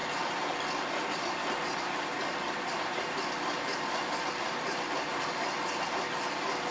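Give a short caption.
A few light clicks and knocks as a brake backing plate is handled on a milling machine table.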